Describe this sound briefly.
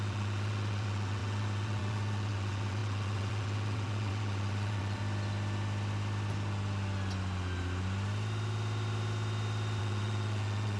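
Caterpillar D3C LGP dozer's diesel engine running steadily, heard from the operator's seat.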